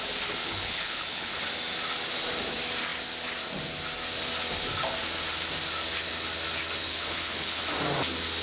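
Steady hum and hiss of milking equipment running in a cow barn, most likely the vacuum pump of the milking machine. A brief rising low sound comes near the end.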